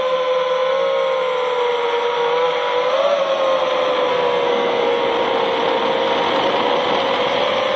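FPV quadcopter's brushless motors and propellers whining in flight: a steady pitch that rises briefly about three seconds in, over a hiss of rushing air.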